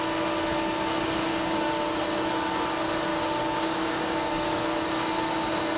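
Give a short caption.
Freefall lifeboat davit's lowering machinery running steadily.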